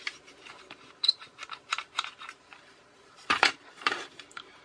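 Plastic toy boat hull and its small gear parts being handled, giving scattered light clicks and taps, with two louder knocks about three and a half seconds in as the hull is set down on a mat.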